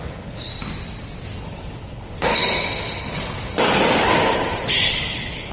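Badminton rackets striking a shuttlecock in a doubles rally: three sharp smacks about a second apart, the middle one the loudest, each ringing on in the hall's echo.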